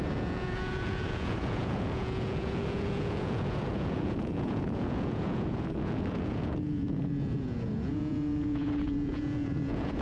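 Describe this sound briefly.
Yamaha sport bike's engine running hard at high revs, under heavy wind noise on the microphone.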